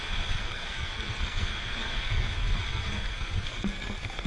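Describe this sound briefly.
Heavy rain falling steadily.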